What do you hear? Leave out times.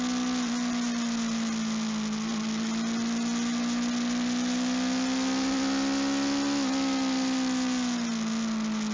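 Aprilia RSV4's V4 engine heard from on board while riding, its note rising and falling slowly with the throttle.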